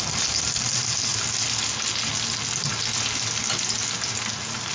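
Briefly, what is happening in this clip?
Oil sizzling as batter-coated enoki mushroom clusters deep-fry in a pan.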